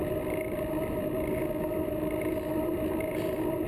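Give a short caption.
Wind buffeting the microphone of a camera mounted on a moving road bike, a loud steady rush with a constant hum from the tyres rolling on pavement.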